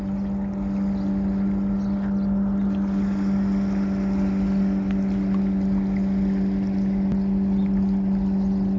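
Speedboat engine running at a steady high speed: an even, unwavering hum.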